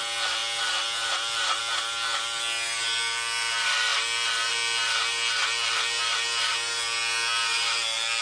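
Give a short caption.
Electric hair clippers running and cutting hair: a steady buzz whose texture flickers unevenly as the blades pass through the hair.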